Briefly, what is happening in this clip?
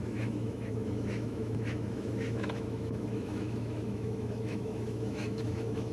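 Young Ragdoll kittens giving short, faint hisses, many of them scattered through, over a steady low hum.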